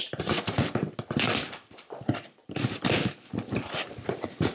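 A cardboard package being opened and unpacked by hand: an irregular run of rustling, tearing and knocking of box and wrapping, with a few sharper rips.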